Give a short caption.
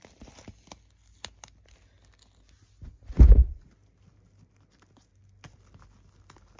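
Clear plastic shrink wrap crinkling and tearing as it is peeled off a CD case, in a long run of crackly rustles. Late on comes one loud, low thump.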